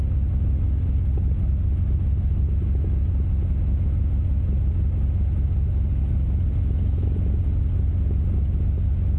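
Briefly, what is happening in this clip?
Cessna 172's piston engine and propeller running steadily at taxi power, heard from inside the cabin as a low drone.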